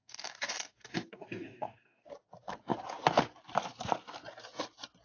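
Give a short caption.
Cardboard trading-card boxes being torn open and shifted about on a table, and the foil card packs inside pulled out and set down. The result is an irregular run of tearing, scraping and crinkling noises, broken by short pauses.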